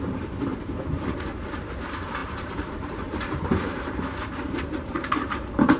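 A goat's hooves shuffling and stepping in straw bedding, with continual rustling and a few louder knocks near the end.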